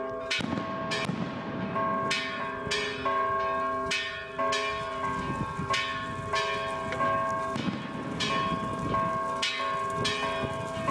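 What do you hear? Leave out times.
Church bells being rung.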